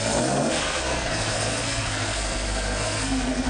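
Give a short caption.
Toyota AE86's 4A-GE four-cylinder engine running.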